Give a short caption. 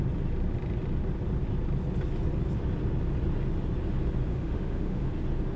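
Steady low engine drone heard from inside a vehicle's cab as it rolls slowly behind a truck.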